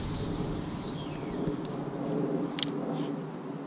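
Baitcasting reel spool whirring as a cast goes out, its pitch falling as it slows, followed by a sharp click about three seconds in.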